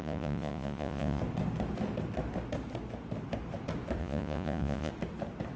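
Bare feet stepping quickly on a vinyl-covered gym mat during a crossover-step agility ladder drill: a quick, uneven patter of footfalls, about five a second.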